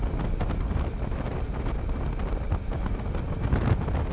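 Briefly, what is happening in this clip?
Wind rushing and buffeting over the microphone of a Kawasaki Versys-X 300 motorcycle cruising at road speed, with the bike's engine and tyre noise running steadily underneath.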